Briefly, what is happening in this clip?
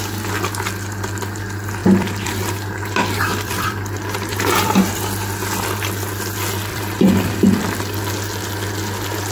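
A spoon stirring minced beef and potato cubes in a metal cooking pot, with scattered scrapes and knocks against the pot over a steady low hum.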